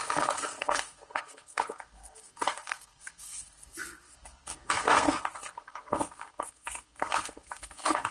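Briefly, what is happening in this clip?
Soft sand-cement lumps crushed and crumbled by hand: gritty crunching in several bursts with short pauses between.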